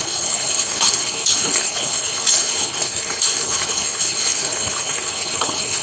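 Chicken pieces and carrots sizzling faintly in an aluminium pot as they are stir-fried, with chopsticks scraping through the food and knocking against the pot in a handful of sharp clicks.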